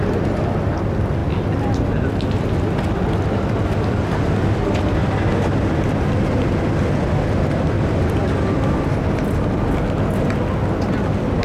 ambient sounds in the Hofburg courtyard